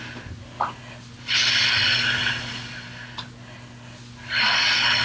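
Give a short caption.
A woman's exertion breathing.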